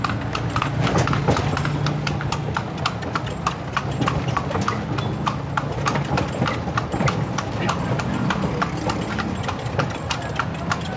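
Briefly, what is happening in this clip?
A horse's hooves clip-clopping steadily on a paved street as it pulls a cart, with a steady low hum underneath.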